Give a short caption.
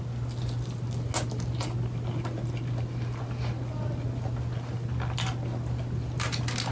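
Mouth sounds of a person eating roast chicken with his hands: chewing, lip smacks and short clicks, scattered and soft.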